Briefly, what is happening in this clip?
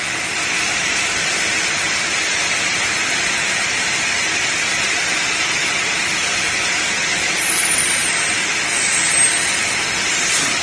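ZJ-2500 container-sterilizing machine running with steady mechanical noise from its chain conveyor and drive, and a couple of faint clicks.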